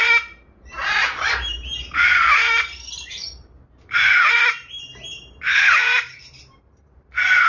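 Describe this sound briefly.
Sulphur-crested cockatoo screeching.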